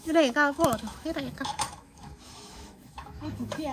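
A woman's voice, talking without clear words, with a couple of short clinks about a second in.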